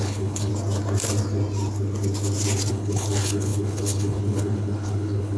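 Hands picking up and turning over a small cardboard box with a solar panel on it: scattered scrapes, rubs and light knocks, with one sharp click about a second in, over a steady low hum.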